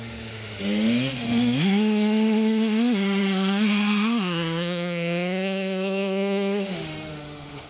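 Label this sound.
dirt bike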